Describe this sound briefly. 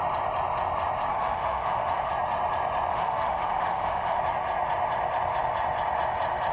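Model diesel locomotive running along the track.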